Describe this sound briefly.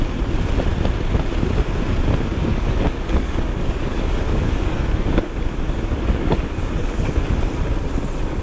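Wind buffeting the microphone while riding a Honda PCX scooter at about 50 km/h on a wet street, with the scooter's running and tyre noise mixed in as a steady rumble.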